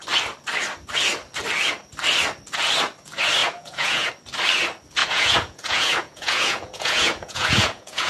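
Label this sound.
scrub brush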